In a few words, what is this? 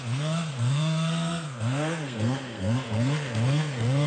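chainsaw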